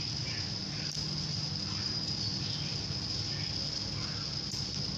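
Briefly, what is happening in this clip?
Small plastic-gearbox DC motor (yellow 'TT' gear motor) running under joystick control through a motor driver: a steady high thin whine over a low gear hum.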